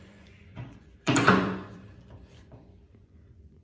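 Adjustable spanner knocking against a chrome bath tap while tightening a ceramic tap cartridge: a faint tap, then one loud clunk with a short ring.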